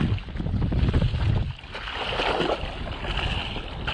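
Wind buffeting the microphone in low gusts, easing off about two seconds in, then choppy seawater hissing and splashing against a jet ski's hull.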